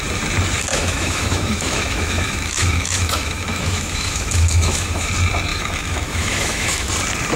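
A knife cutting into a large bluefin tuna on a cutting board: scattered short knocks and clicks, the sharpest about a second in, over a low hum.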